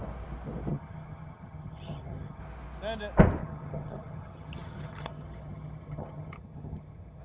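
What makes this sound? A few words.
rifle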